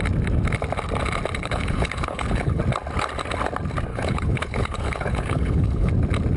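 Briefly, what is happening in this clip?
Mountain bike riding fast down a rough dirt singletrack, heard from an onboard camera: wind buffeting the microphone and the bike rattling and clattering over the ground.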